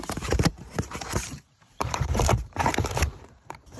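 Cardboard shipping box being opened by hand: its flaps pulled back with scraping and rustling of cardboard, in two bursts, the second starting about two seconds in.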